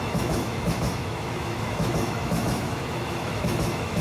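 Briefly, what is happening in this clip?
Hitachi diesel locomotive 4511 hauling a passenger train past.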